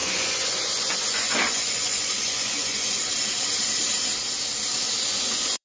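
Kitchen faucet running steadily into a stainless-steel sink basin full of standing dishwater and dishes, an even hiss of pouring water.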